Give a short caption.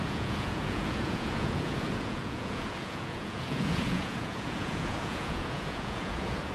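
Sea surf washing and breaking against coastal rocks in a steady rush of noise.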